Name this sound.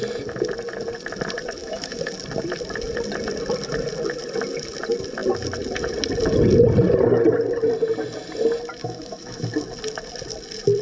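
scuba bubbles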